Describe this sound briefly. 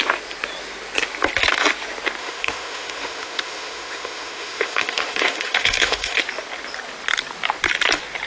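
Spotted hyaena crunching buffalo bones at close range: irregular sharp cracks and crunches from its jaws, some single and some in quick clusters. A faint steady insect drone runs behind.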